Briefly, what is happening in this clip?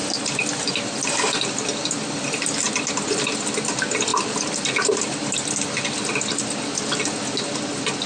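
A thin stream from a bathroom sink tap splashing into cupped hands and the basin, with irregular dripping.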